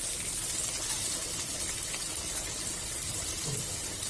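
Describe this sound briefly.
Butter sizzling steadily in a frying pan with tomato slices and green chillies frying in it.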